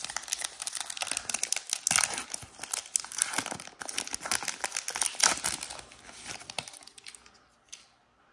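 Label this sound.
card pack wrapper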